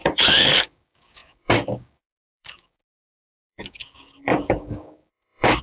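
Cordless drill-driver spinning a bolt out of a chainsaw's intake for about half a second near the start, its whine rising. Then a few scattered clicks and knocks of parts being handled, the sharpest about two-thirds of the way through.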